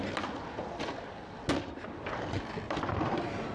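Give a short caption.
Skateboard wheels rolling on concrete with a steady rumble, broken by sharp clacks of the board's tail and deck hitting the ground on pops and landings.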